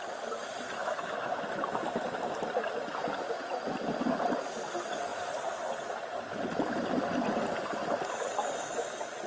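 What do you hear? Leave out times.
Scuba diver breathing through a regulator, heard underwater.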